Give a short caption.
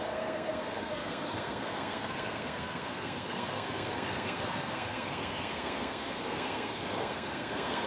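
Satyagraha Express train arriving and running past along the platform, a steady, loud train noise throughout.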